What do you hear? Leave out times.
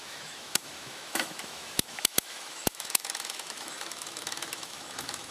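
Genesis 26-inch bicycle's gear shifter and chain clicking.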